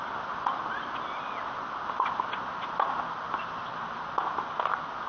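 Tennis balls striking a hard court and racket: a string of short, sharp pops at uneven intervals, three of them close together near the end.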